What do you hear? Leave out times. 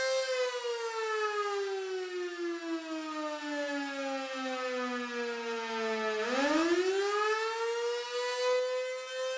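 Darley 3V8 civil defense siren sounding a wail test. Its pitch climbs quickly.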